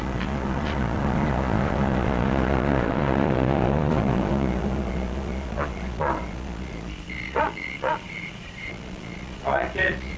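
A boy crying: a long breathy swell over the first few seconds, then short, catching sobs.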